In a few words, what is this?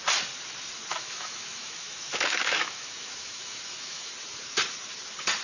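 spade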